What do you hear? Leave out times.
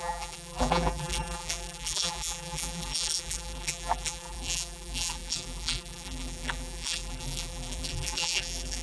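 Irregular sharp clicks and snips of plastic model-kit assembly. A plastic tool case is handled, side cutters snip parts off a plastic runner, and hard plastic parts click together, over a faint steady hum.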